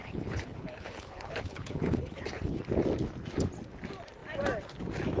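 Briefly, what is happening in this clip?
Footsteps on a dry, stony trail scattered with pine debris, an irregular run of small steps, with people talking indistinctly under them.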